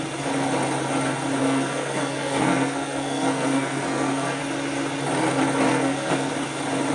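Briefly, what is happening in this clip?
Cheap 775 DC motor spindle running steadily with a 10 mm end mill cutting into a finned metal engine cylinder: a steady motor hum with the rough noise of the cut over it.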